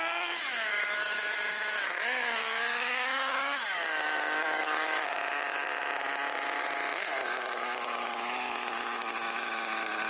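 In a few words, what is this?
RC car engine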